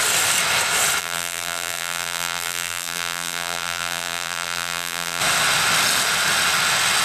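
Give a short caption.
Wood lathe running steadily while a hand chisel cuts a spinning wooden spindle: a continuous even hiss and whir from the motor and the cut.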